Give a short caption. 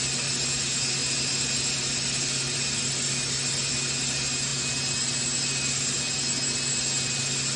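Electric drill running steadily, spinning an electric motor's armature in a homemade turning rig while its scratched shaft is sanded clean.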